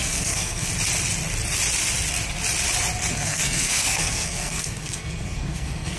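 Clear plastic wrapping crinkling and rustling as it is pulled off a car stereo head unit, in irregular bursts that are busiest two to four seconds in and thin out near the end.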